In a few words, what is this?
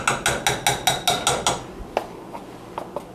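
spoon and saucepan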